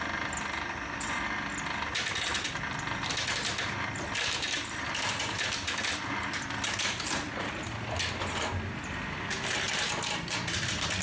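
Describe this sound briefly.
Coconut shell-removing machine: its 1 hp electric motor and gearbox hum steadily while the studded rotating disc chips away at a mature coconut's hard shell, in repeated bursts of rapid clattering and rattling.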